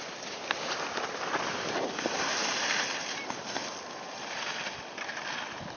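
Skis sliding and scraping over packed snow, a hiss that swells loudest in the middle, with wind rushing over the microphone.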